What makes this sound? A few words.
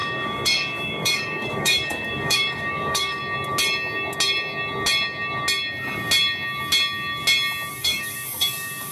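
locomotive bell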